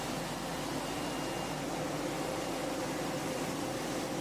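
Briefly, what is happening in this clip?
Steady machine noise of a glass bottle frosting production line running, with its exhaust fans and chain conveyor.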